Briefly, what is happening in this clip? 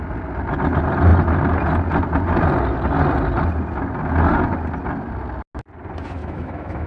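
Belarus MTZ-510 tractor's diesel engine running hard under load while the tractor is stuck, straining to pull a mud-loaded trolley out. The engine note swells and eases repeatedly.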